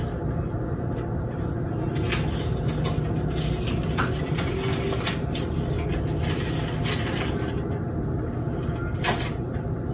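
Steady low city rumble, like distant traffic, with scattered light clicks and a sharper click about nine seconds in.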